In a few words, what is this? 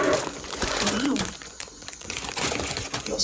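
plastic bag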